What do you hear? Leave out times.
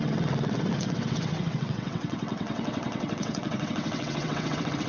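Vintage single-axle walking tractor: a few clicks and knocks as it is readied.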